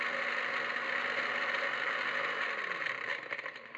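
Small electric grinder's motor running steadily as it grinds bitter gourd seeds in its glass jar, then slowing and winding down over the last second as it is switched off.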